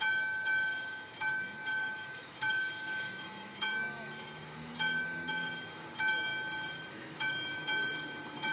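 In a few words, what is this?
crossing bell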